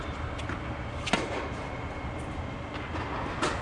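Tennis balls struck by rackets and bouncing on the hard court, sharp pops about a second in and again near the end with fainter ones between, over the steady low rumble of the air dome's inflation blowers.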